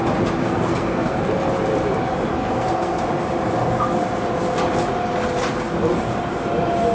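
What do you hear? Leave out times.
Stockholm metro train running at steady speed, heard from inside the carriage: an even rumble of wheels on rails with several steady whining tones, and a few faint clicks.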